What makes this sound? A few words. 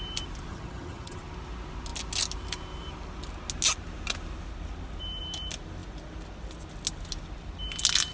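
plastic wrapper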